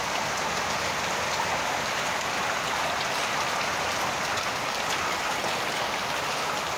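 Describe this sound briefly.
A heavy downpour mixed with hail beats steadily on the street and balcony in a dense, even hiss.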